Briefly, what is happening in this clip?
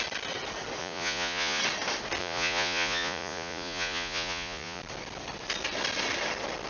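Train passing at close range: a loud, continuous rumble with the clickety-clack of wheels over rail joints, and several spells of high-pitched wheel squeal.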